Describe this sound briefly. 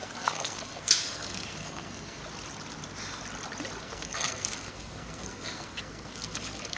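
Kayak paddle strokes and water sloshing against the hull.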